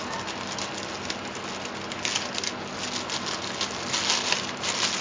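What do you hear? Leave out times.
Thin clear plastic bag crinkling and rustling as hands pull it open and handle it.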